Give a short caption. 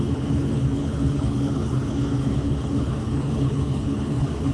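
Steady low droning hum with a light hiss, even throughout, from running kitchen background noise.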